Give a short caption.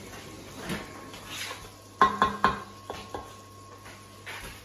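Scattered clinks and knocks of kitchen utensils and dishes being handled.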